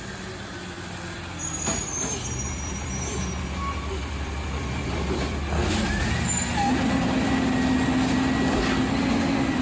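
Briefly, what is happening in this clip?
Automated side-loader garbage truck's diesel engine running as the truck works its way up the street, with several short air-brake hisses.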